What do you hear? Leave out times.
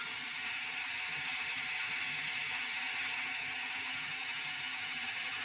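Small DC gear motor with a plastic gearbox running, a steady whir with a hiss.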